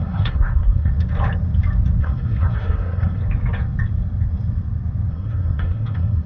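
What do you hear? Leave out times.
Water lapping and slapping against the canoe's hull in small irregular splashes, over a steady low rumble of wind on the microphone.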